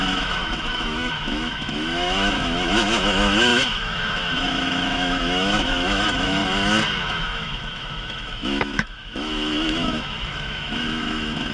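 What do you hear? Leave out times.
2018 KTM 300EXC single-cylinder two-stroke dirt bike engine under hard riding, its pitch climbing and falling again and again as the rider accelerates and shifts up. The throttle is chopped briefly a few times.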